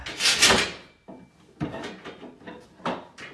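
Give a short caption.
Handling knocks and scrapes.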